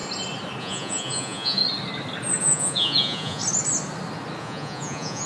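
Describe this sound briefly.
Small songbirds chirping and trilling.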